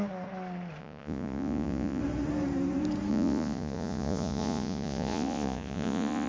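Race car engine revving on and off the throttle, its pitch rising and falling, with a short dip about half a second in.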